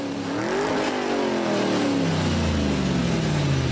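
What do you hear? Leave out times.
A car engine driving past.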